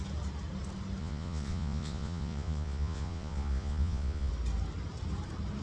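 Steady low mechanical rumble with a constant hum, strongest in the bass, running without a break.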